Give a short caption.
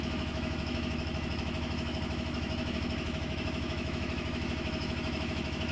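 Steady, unbroken drone of a running engine or motor.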